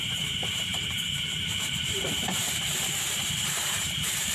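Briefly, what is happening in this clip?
Night insects, crickets among them, chirping steadily at a high pitch.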